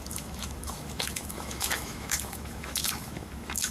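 Close-miked chewing and mouth smacks from people eating burgers: a loose series of short, sharp wet clicks, about two a second.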